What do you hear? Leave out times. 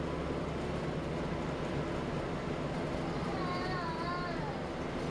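Cabin sound of a 2010 Gillig Low Floor BRT transit bus under way, its Cummins ISL diesel and Allison B400R automatic transmission running with a steady rumble.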